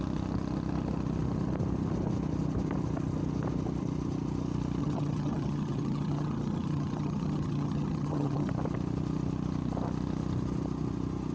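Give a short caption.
Engine of a moving road vehicle running steadily under load, with road and wind noise.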